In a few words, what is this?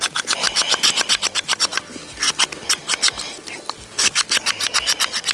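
knife scraping wood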